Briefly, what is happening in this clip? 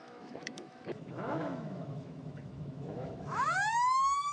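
Several motorcycle-engined Formula 600 race cars running together, their engine notes rising and falling as the throttles are blipped.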